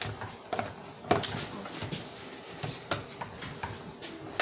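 Hard plastic steering-column halves of a toy ride-on ATV being pressed and knocked together by hand: scattered clicks and knocks, the loudest a little over a second in.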